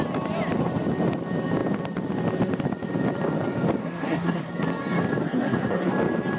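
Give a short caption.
Loud, steady wind buffeting the microphone on the open deck of a speedboat at high speed, over the boat's engine and rushing water.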